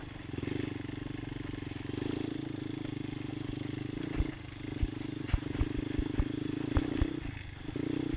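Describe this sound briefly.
Honda TRX250EX sport quad's single-cylinder four-stroke engine running while riding a rough trail.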